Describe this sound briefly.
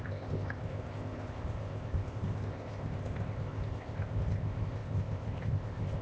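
Thick tomato-and-pea curry gravy bubbling at a boil in a pan, with small popping bubbles.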